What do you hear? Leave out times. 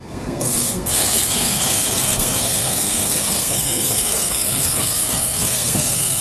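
Handheld steam nozzle of a Scarpavapor shoe steam-cleaning station hissing as it jets steam onto a shoe.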